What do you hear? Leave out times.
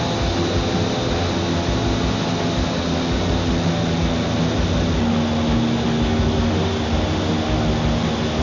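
Vertical wind tunnel's fans driving a loud, steady rush of air up through the flight chamber.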